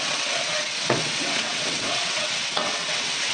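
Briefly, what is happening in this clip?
Garlic chives sizzling in hot oil in a metal wok over a gas flame, a loud steady hiss of stir-frying, with a few short knocks and scrapes of a metal ladle against the wok.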